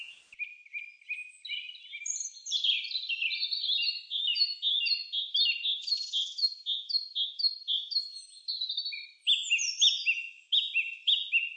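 Forest birdsong: several birds chirping in quick, short, overlapping calls, sparse at first and getting busier from about two seconds in.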